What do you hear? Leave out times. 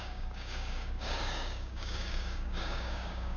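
Heavy breathing close to the microphone, coming in several loud gusts, over a steady low rumble of traffic idling in a queue.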